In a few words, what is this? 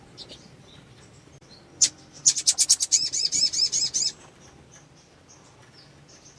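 sunbird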